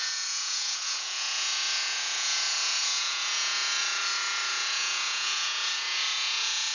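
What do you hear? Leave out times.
Bench grinder with a cloth buffing wheel running steadily, with the hiss and rub of a long aluminium trailer window brow pressed against the spinning wheel as it is polished.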